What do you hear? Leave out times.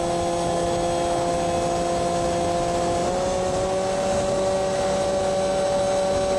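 Electric motor and propeller of a Sweepwings Flinch FPV flying wing, heard from the onboard camera.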